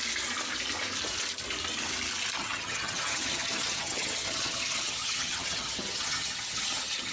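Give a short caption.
Garden hose running water into a giant toilet bowl, a steady splashing pour as the bowl fills.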